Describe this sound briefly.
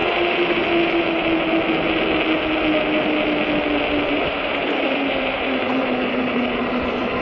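Electric hub motor of a 48 V fat-tire e-bike whining steadily while riding.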